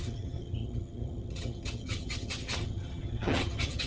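A lemon being zested on a fine rasp grater: the rind drawn across the blades in runs of short, quick scratchy strokes.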